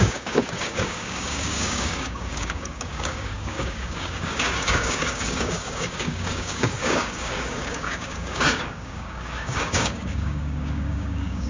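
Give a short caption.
Cardboard boxes being handled and slid out of a car's cargo area.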